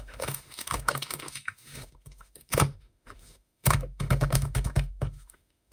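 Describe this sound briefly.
Hands squishing, poking and stretching a glossy green slime, making a constant run of sticky clicks, crackles and small pops. Every so often a low rumble comes with the clicks, where the slime is pressed down hard.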